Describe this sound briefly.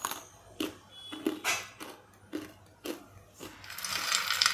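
Crisp fried shankarpali being bitten and chewed, a run of sharp crunches.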